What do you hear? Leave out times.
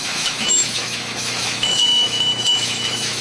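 Takeda TS-510 pipe deburring machine running: brushes scrubbing the ends of short cut steel pipes as a conveyor carries them through, over a steady machine hum. Short metallic clinks from the pipes come again and again at irregular intervals.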